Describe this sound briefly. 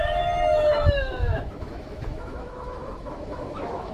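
Black Australorp chickens clucking.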